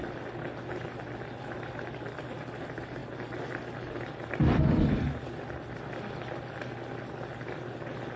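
Food cooking steadily on the stovetop with a faint steady hum underneath. About four seconds in comes a single loud, short thump and clatter.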